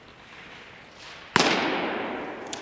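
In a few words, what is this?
balloon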